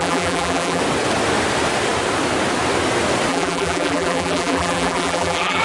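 Steady rush of churning water in an indoor paddling tank, stirred by several paddlers stroking at once; no single stroke stands out.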